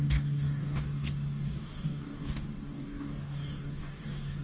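Summer forest ambience: a steady high-pitched insect drone, with a few short chirps falling in pitch from birds, over a steady low hum.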